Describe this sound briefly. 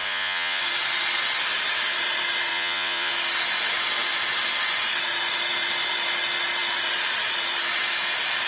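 A few light clicks and taps.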